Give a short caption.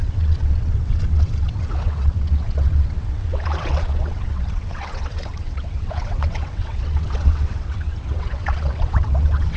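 Wind buffeting the microphone with a steady low rumble, over light sloshing and splashing of feet wading through shallow seawater.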